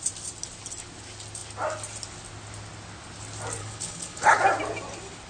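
Sealyham Terrier puppy giving short yips, a brief one about two seconds in and a louder one about four and a half seconds in, over a steady low hum.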